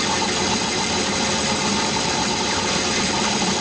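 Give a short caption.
Myford ML7 lathe running under power with a carbide tool taking a turning cut on the spinning bar stock: a steady mechanical whir with hiss.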